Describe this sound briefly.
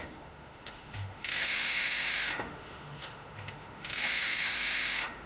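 Rear hub of a Mafia Bomma 29 wheelie bike ratcheting: the freewheel pawls buzz as the wheel turns.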